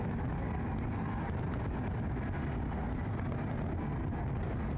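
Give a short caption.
Aerial fireworks going off in a dense barrage, the bursts merging into a continuous loud rumble.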